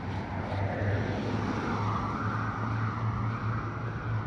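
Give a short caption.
Steady outdoor rumble of motor-vehicle traffic: a low engine hum with road noise that swells and fades slightly.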